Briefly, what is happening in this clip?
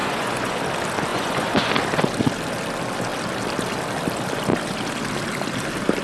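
Steady rushing of river water, broken by a handful of sharp clicks and rustles from bare feet moving through dry grass on the bank.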